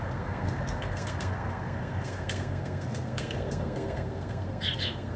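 Two short, sharp bird calls, each sliding down in pitch, about four and a half seconds in, over a steady low background hum with faint high ticking chirps scattered throughout.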